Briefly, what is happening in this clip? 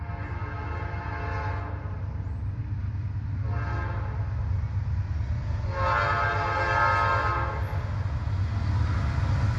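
Norfolk Southern freight train with three diesel locomotives approaching and passing, the lead locomotive sounding its horn in several long and short blasts.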